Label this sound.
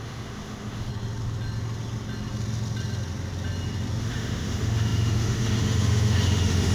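diesel locomotive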